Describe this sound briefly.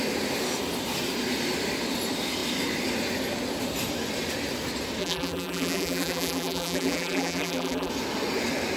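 Covered freight wagons rolling past close by at steady speed. Their wheels give a continuous rumble with repeated clicks over the rail joints.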